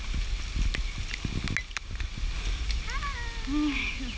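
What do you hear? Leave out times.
Rumble and clicks of a handheld camera carried along a forest trail.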